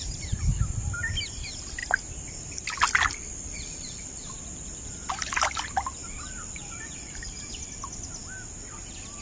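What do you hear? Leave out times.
Several small birds chirping and trilling on and off over a steady high-pitched hum.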